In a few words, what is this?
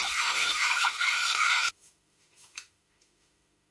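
pouring liquid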